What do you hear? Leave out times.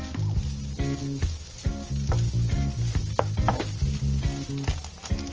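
Diced Spam frying in oil in a nonstick pan, sizzling steadily, while a wooden spatula stirs it with scattered clicks and scrapes against the pan.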